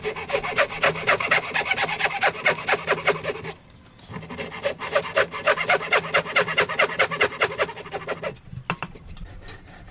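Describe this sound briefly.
Hand saw cutting into a clamped wooden block in rapid, regular back-and-forth strokes.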